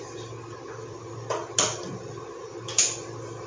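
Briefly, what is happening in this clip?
Gas stove burner being lit.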